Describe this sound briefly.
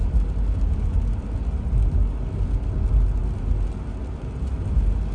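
Car engine and road noise heard from inside the cabin.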